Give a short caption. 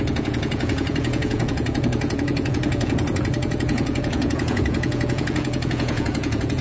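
Crawler excavator's diesel engine running steadily, heard from the operator's cab, while the hydraulic arm digs and dumps wet mud.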